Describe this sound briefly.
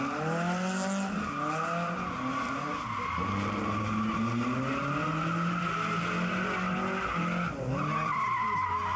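Ford Sierra drift car sliding sideways at full throttle.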